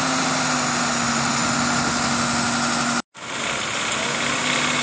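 Engine idling steadily. It cuts out abruptly for a split second about three seconds in, then runs on.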